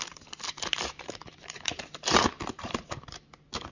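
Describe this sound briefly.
Foil wrapper of a 2021 Panini Diamond Kings trading card pack being torn open and crinkled by hand: a run of rustling rips.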